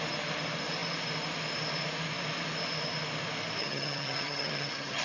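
Electric motors and propellers of a fixed-pitch quadcopter running steadily, with a thin high whine over a low propeller hum. A brief burst of hiss comes about five seconds in.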